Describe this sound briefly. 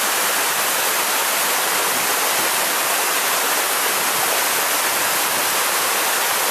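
Waterfall rushing steadily at close range.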